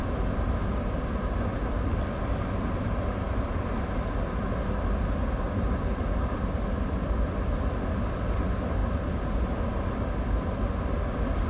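Steady rumbling, rushing background noise below a river dam, heaviest in the low end, with no distinct events.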